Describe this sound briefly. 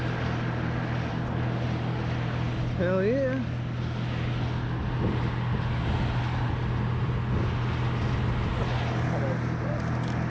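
An engine runs steadily at one constant speed.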